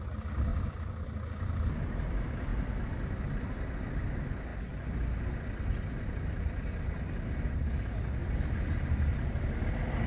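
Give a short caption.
Road traffic going past: a city bus and cars driving by close.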